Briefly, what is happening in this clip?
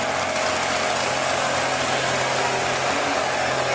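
Diesel Dodge Ram pickup pulling a sled at full throttle under heavy load, engine straining and putting out black smoke.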